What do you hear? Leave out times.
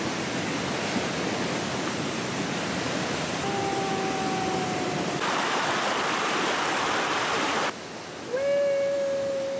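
Rushing water of a rocky river's rapids and a small waterfall, a steady rush that jumps in level at several abrupt cuts.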